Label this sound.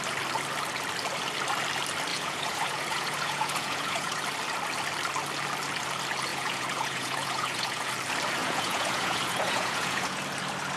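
creek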